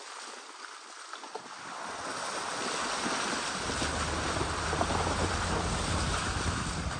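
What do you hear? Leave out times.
Pickup truck driving along a muddy dirt track: a steady rushing noise of wind on the microphone and tyres on the wet ground.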